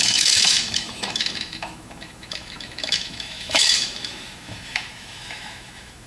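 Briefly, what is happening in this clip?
Plastic key turning the plastic gears of a Downspin game unit, giving irregular bursts of clicking and clatter.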